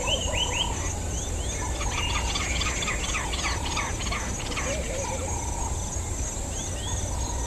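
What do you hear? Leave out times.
Dawn chorus.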